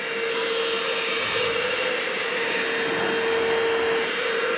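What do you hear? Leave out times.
Handheld dust-mite vacuum cleaners running steadily against fabric, each with a constant motor whine.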